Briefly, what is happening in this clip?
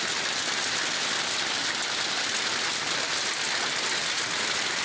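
Heavy rain pouring down on forest foliage, a dense, unbroken hiss with no let-up.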